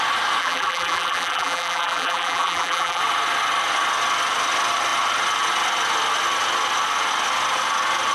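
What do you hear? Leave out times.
Vertical milling machine running.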